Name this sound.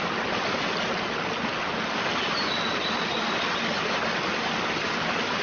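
stream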